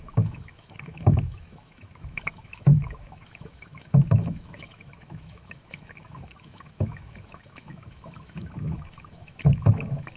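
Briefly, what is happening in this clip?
Kayak paddle strokes.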